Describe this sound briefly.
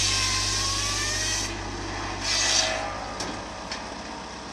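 A tractor's PTO drives a circular saw with a 600 mm blade, running with a steady low hum.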